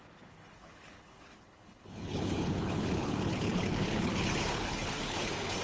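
Heavy military vehicle driving past close by: a loud, steady rumble of engine and road noise that comes in suddenly about two seconds in, after a faint, quiet start.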